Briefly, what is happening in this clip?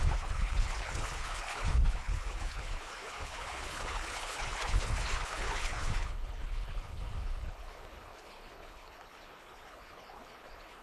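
Rushing water of a stream, a steady hiss, with wind gusts rumbling on the microphone.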